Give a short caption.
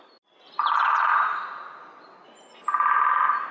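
Red-bellied woodpecker calling.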